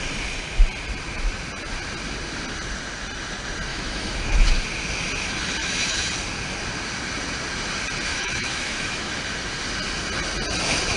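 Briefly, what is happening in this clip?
Surf breaking and washing over lava rocks as a steady rush.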